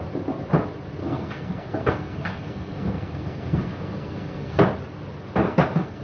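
Laundry tumbling in a household appliance drum: a steady low rumble with irregular thuds and knocks, the loudest about four and a half seconds in.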